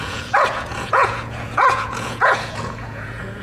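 Protection-trained Belgian malinois barking threateningly at a decoy: five sharp barks about two-thirds of a second apart, then a pause.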